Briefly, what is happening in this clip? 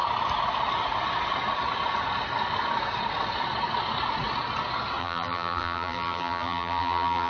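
DCC sound of model diesel locomotives: a recorded diesel engine running steadily, played through the models' small onboard speakers, so it sounds thin and mid-pitched.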